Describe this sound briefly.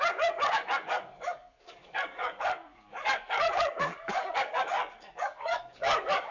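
Many dogs barking and yipping over one another almost without a break, a pack eager to be fed as food is dished into bowls.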